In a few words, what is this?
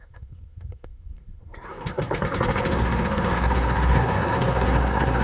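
boat engine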